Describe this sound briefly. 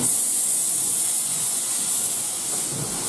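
Steam hissing from the LSWR 0298 Class Beattie well tank locomotive.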